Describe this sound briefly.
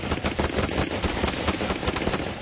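Rifle gunfire: many shots in quick strings with no real pause.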